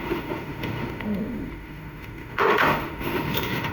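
Black plastic garbage bag rustling as a hand digs through the items inside, with a sharp clatter of objects knocking together about two and a half seconds in and a few lighter clicks after.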